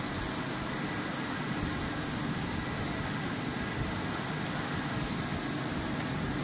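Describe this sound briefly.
Automatic date washing machine running.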